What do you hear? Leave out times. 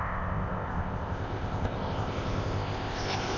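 Large motor vehicle engine running steadily, a low hum under a broad rushing noise.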